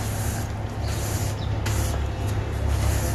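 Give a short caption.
Household broom sweeping dust across a tiled floor.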